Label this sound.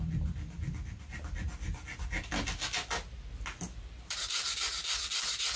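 stone rubbing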